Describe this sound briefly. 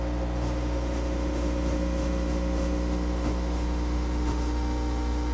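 Steady electrical hum, several fixed tones held without change, over faint background noise.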